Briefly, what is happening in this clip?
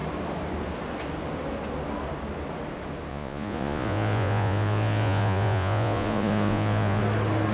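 Turboprop aircraft engines running on an airport apron.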